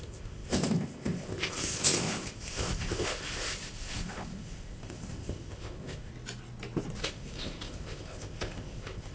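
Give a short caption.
Cardboard collectible-figure box being handled and opened.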